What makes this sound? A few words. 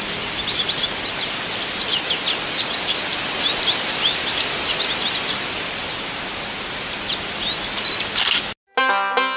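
camera shutter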